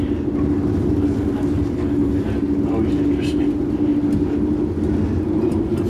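Passenger train running, heard from inside the carriage: a steady low rumble with a constant hum over it.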